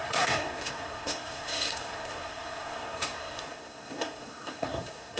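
Sharp metal knocks and clicks from a stainless steel pot and the metal door of a cabinet smoker as the pot is set down on top and the door is shut. There are two loud knocks, about half a second in and near the end, with lighter clicks between.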